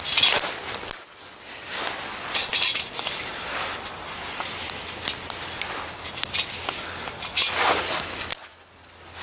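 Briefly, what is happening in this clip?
Small twigs being snapped and poked into a little perforated-metal twig stove: an irregular string of sharp clicks and snaps with light metallic clinks and rustling between them.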